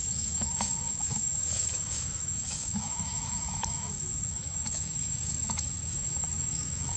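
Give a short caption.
Steady high-pitched insect drone over a low rumble, broken by a few sharp clicks.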